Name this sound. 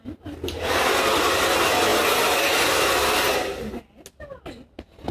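blown air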